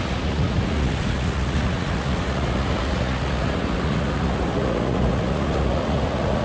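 Ocean surf breaking and washing up the beach, a steady hiss and wash, mixed with wind noise on the microphone.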